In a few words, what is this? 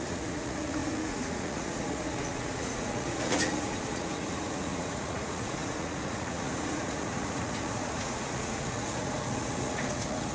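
fire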